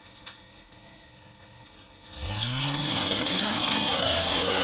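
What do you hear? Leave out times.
Lifted Chevy mud-bog truck's engine idling low.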